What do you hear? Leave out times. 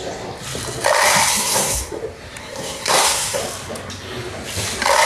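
Water poured from one paper cup into another, over and over.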